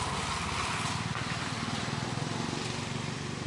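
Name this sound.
motor vehicle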